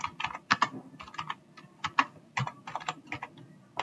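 Computer keyboard typing, faint: a run of quick, irregularly spaced keystrokes as a short phrase is typed.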